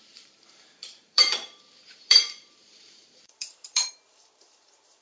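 Metal spoon clinking against a glass salad bowl as a dressed salad is tossed: about five sharp clinks at uneven intervals, each with a brief ring.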